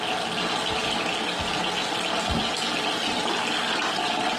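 A steady hiss of running water, with a few faint clicks.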